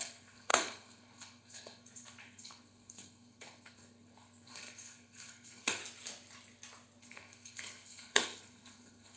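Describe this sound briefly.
A dog gnawing and crunching a hard dried chew treat: irregular sharp cracks and clicks.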